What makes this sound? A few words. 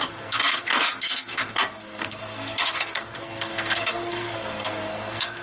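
welding and metal handling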